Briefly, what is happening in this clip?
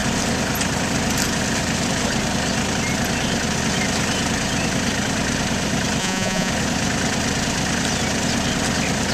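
Small farm tractor engine idling steadily, with a few faint clicks.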